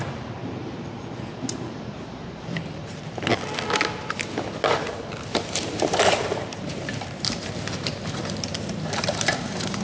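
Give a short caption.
Irregular knocks, clicks and rattles of plastic and metal motorcycle parts being handled and pulled off during disassembly.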